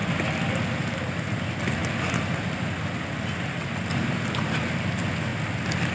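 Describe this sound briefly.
Heavy rain pouring steadily, with scattered drop ticks over a low, even rumble.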